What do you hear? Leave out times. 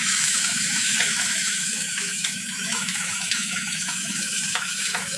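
Eggplant pieces sizzling as they fry in oil in a stainless steel wok.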